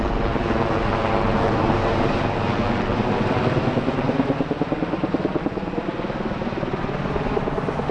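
Bell UH-1Y Venom helicopter flying past, its four-bladed main rotor beating in a rapid, even pulse.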